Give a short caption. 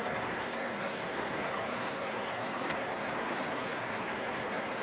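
Flowing water, a steady even rush.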